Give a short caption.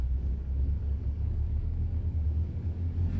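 Volvo FH540 truck's diesel engine running steadily while driving, a low rumble heard from inside the cab.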